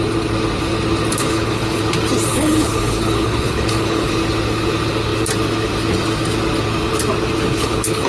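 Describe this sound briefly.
A steady low mechanical hum with a couple of held tones, like a small motor or pump running, with a few faint clicks over it.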